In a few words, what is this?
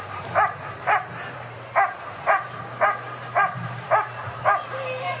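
dog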